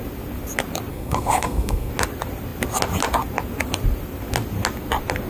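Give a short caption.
Long fingernails tapping and scratching on a hard, glossy black surface: irregular sharp clicks of the nail tips, with a few short scraping strokes between them.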